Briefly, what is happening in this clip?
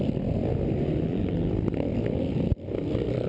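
Motocross bike engine revving hard and easing off again and again at race pace, heard close up from the rider's helmet camera.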